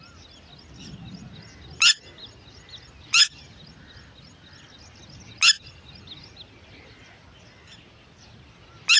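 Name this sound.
lapwing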